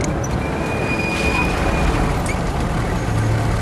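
Heavy truck engines running with a steady rumble, with a thin high whine over the first half.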